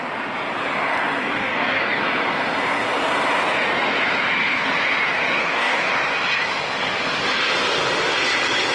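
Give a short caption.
Airbus A350-941 airliner on landing approach passing low overhead.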